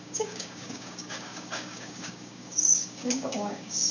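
Schnauzers shifting on rubber balance discs as they settle into a sit, with scattered soft clicks, some panting and a short whine-like sound about three and a half seconds in. A soft murmured voice with hissed sounds comes in near the end.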